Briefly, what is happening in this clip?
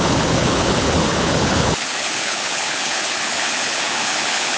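Rushing water of the Amnicon River's high, fast rapids and waterfalls, a steady roar of white water.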